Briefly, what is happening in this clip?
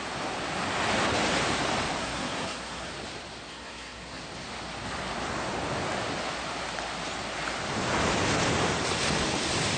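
Surf breaking on a sandy beach.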